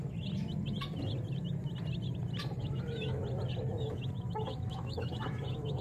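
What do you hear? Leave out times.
A crowd of young chicks peeping nonstop, many short high cheeps overlapping, over a steady low hum.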